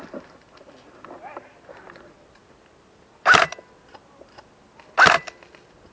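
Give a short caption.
Brief rustling and clicking.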